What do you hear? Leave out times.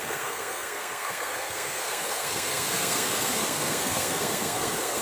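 Small waves breaking and washing up a dark-sand beach: a steady rushing surf that swells and eases.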